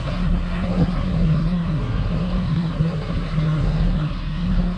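Glass-bottom boat's engine running steadily at low speed, a deep, even hum.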